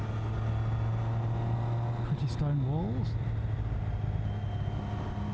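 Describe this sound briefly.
Motorcycle engine running at a steady cruising speed, heard from the rider's seat with a rush of wind noise over it.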